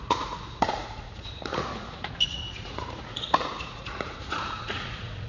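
A pickleball rally: paddles striking the hollow plastic ball, with the ball bouncing on the court, in an irregular string of sharp pocks about one every half second to a second. The hits echo in a large indoor hall.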